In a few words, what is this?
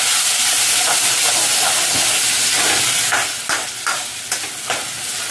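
frying pan sizzle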